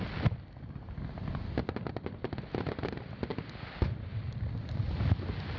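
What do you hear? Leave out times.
Fireworks bursting in a dense, continuous barrage of booms and crackling.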